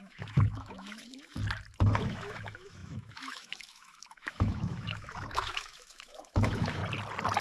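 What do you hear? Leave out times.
A small boat being launched and paddled on a lake.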